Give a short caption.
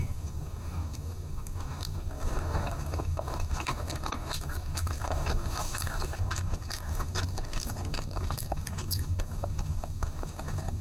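Close-miked chewing of a mouthful of Korean braised chicken (jjimdak), full of small wet clicks and crunches over a steady low hum.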